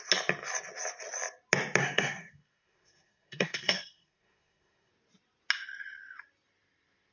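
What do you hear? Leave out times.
A metal spoon stirring and scraping a thick white slime mixture in a plastic bowl, in stretches of scraping with sharp clicks of the spoon against the bowl.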